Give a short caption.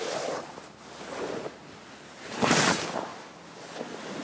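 Fabric of a karate uniform swishing and rubbing against a lapel microphone as the wearer moves through a sequence of blocks.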